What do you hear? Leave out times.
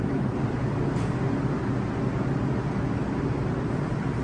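New York City subway train of R142-series cars pulling out of an underground station.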